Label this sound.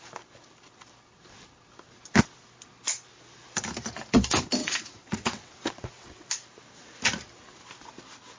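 baseball glove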